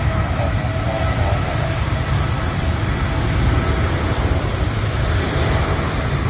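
Boeing 787-8 Dreamliner's twin turbofan engines at takeoff power as the jet accelerates down the runway on its takeoff roll: a steady, loud jet engine noise with a few faint high tones that fade away.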